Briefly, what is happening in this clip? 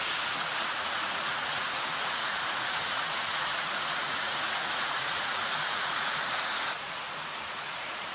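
Steady rushing of a fast, shallow river running over rocks and small rapids.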